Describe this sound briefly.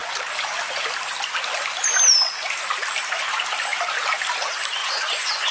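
Steady running water of a small stream.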